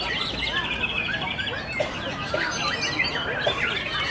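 A white-rumped shama (murai batu) singing a varied run of whistles, chirps and a rapid trill, over a dense chorus of many other caged songbirds. A few sharp ticks sound in the second half.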